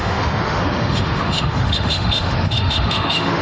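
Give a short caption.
Concrete mixer trucks' engines running together with a steady low hum under a loud wash of noise.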